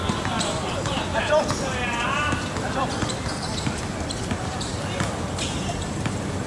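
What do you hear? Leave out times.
Players' shouts and calls across a football pitch, with scattered sharp thuds of the ball being kicked and a steady outdoor background.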